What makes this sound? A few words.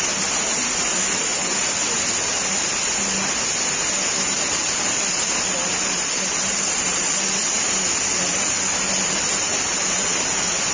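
noise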